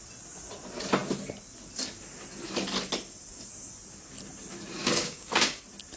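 Wooden toy train pieces knocking and clattering against the track and table: a handful of short clacks, spread out, the loudest about half a second in and near the end.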